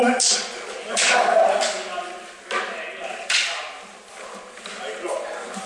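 Fencing bout on a wooden floor: about four sharp knocks and clashes in the first four seconds, from blades meeting and feet stamping, with voices around them in a large, echoing hall.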